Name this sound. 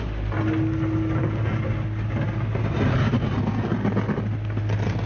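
excavator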